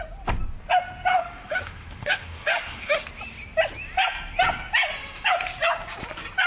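A dog barking over and over in quick succession, about two or three barks a second.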